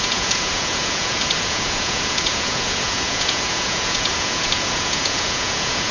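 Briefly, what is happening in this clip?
Scattered, irregular clicks of a computer mouse and keyboard, over a faint steady hiss with a thin steady tone.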